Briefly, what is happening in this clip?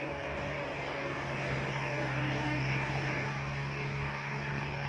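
Kubota DC-70 rice combine harvester's diesel engine and machinery running steadily at a constant speed, a loud even drone.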